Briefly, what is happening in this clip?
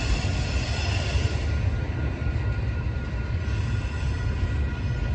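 Union Pacific double-stack intermodal train rolling past, its well cars' wheels running over the rails with a steady low rumble. Thin, steady high squeal from the wheels.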